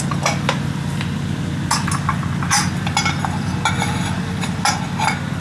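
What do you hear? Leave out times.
Metal clinks and clicks of a clutch pulley being handled and slid onto a go-kart engine's output shaft, over a steady low hum.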